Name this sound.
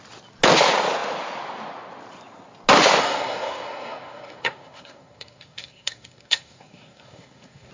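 pistol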